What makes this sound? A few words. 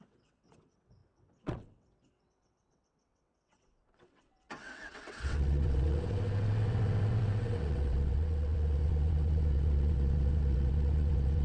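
truck engine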